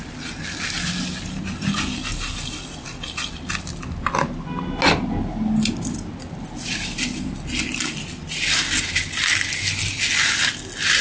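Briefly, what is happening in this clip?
Polystyrene foam beads crunching and crackling as hands knead them into white slime, in irregular bursts with short pauses. The first part is quieter, with a few light clicks.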